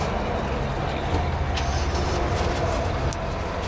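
Steady low rumble of an engine running at idle, with a few light clicks and rustles of binder pages being handled.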